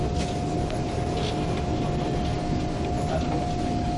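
SMRT C151 metro train running at speed, heard from inside the carriage: a steady rumble with a constant hum at one pitch and occasional faint clicks.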